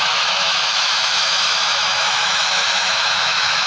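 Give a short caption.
The twin Garrett TPE331 turboprop engines of a Fairchild Swearingen Metro 23 with five-blade propellers, running steadily at low power as the aircraft taxis and lines up on the runway: a high turbine whine over a low propeller buzz.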